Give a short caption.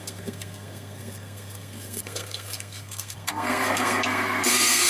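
An electric abrasive tool, sanding or grinding, running with a steady hum.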